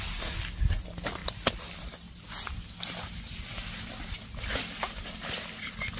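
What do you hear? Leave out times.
Tall grass rustling and crackling as it is handled and walked through, many small crackles with a low steady hum underneath.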